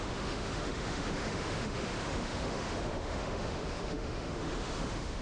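Ocean surf breaking and washing up a sandy beach, a steady rushing wash, with wind buffeting the microphone and adding a low rumble.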